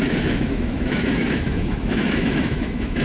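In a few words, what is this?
freight train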